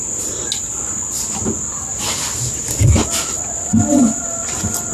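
Steady high-pitched insect buzz in the background, with a thump about three seconds in and a short low sound about a second later.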